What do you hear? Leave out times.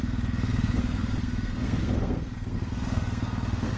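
Kawasaki W650's air-cooled vertical-twin engine idling steadily through an early-type Nasert Trad aftermarket muffler with no catalytic converter. The exhaust note is deep and even.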